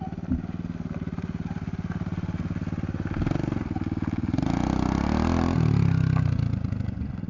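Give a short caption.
Small dirt bike engine running while ridden.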